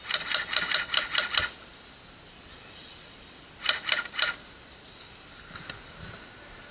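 Airsoft gun shots: a quick string of about seven sharp cracks, then three more about two seconds later.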